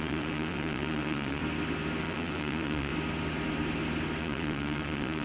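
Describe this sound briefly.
Kubota tractor's diesel engine running steadily up close, a continuous low hum at an even pitch.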